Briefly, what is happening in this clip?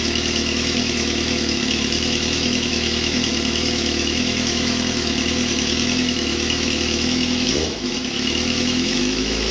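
Suzuki GSX-R 1000 inline-four motorcycle engine running through a CS Project aftermarket exhaust: it idles steadily.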